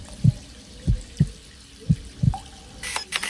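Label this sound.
water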